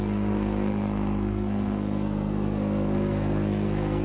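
A deep, loud horn blasting steadily at one unchanging pitch.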